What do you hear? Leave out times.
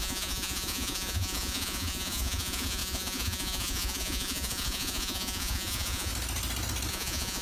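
Freshly rebuilt Norton Commando parallel-twin engine running steadily on its first start-up.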